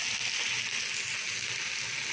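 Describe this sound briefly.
Bacon-wrapped beef tenderloin medallions sizzling steadily as they sear in a hot pan.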